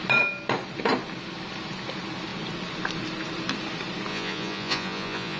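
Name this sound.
pan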